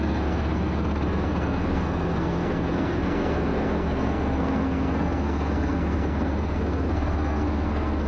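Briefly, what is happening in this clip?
Tanker ship's engine-room machinery running: a loud, steady low drone with a dense noise and a few held tones above it.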